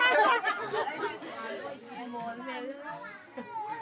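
Group chatter: several people talking over one another, loud with laughter in the first half-second, then quieter talk.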